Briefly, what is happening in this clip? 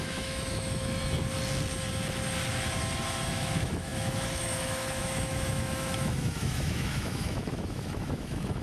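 Furion 450 radio-controlled helicopter.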